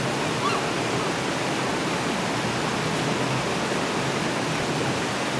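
Steady rush of a river running over rocks, with two brief high chirps in the first second.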